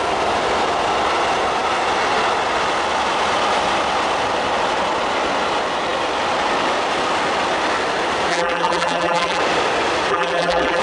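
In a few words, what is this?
freight train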